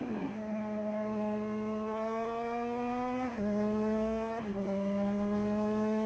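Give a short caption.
Kawasaki Z900's inline-four running through a LeoVince LV10 Carbon slip-on exhaust while riding.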